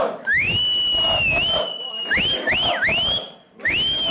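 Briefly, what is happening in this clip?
Audience cheering and shouting.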